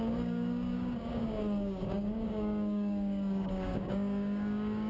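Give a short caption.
Honda Civic EG6's standard B16A DOHC VTEC inline-four engine at full effort, heard inside the cabin. Its pitch climbs slowly and drops sharply several times as the driver changes gear and lifts for corners.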